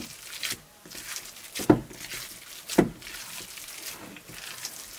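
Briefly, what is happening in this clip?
Hand mixing and squeezing raw minced meat thinned with a little water, in an enamel bowl.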